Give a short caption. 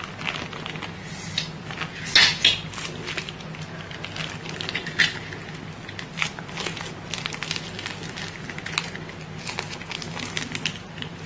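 Plastic piping bag crinkling faintly as a hand squeezes slime out of it.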